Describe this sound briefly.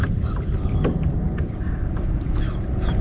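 Spinning fishing reel being cranked to bring in a small hooked fish, with scattered light clicks and creaks from the rod and kayak over a steady low rumble of water and wind.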